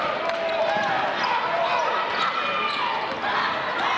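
A basketball dribbled on a hardwood gym floor, with short high sneaker squeaks and background voices from players and crowd echoing in the gym.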